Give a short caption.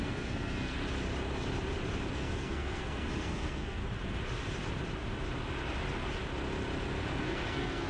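Honda Super Cub C125's single-cylinder 125 cc four-stroke engine and exhaust running steadily under way, heard from the moving motorcycle.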